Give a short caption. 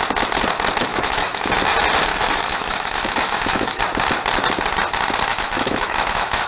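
A long string of firecrackers going off: a loud, dense, unbroken crackle of rapid bangs.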